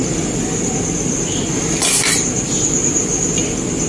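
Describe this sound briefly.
A metal spoon spreading boiled rice in a metal cooking pot.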